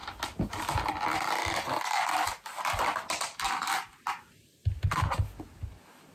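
Scattered light clicks, taps and brief rustles of plastic-packaged wax bricks being handled on a tabletop.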